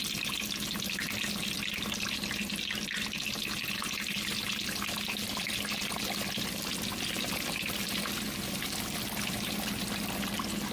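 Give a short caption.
Battered whiting fillets deep-frying in a pot of hot oil.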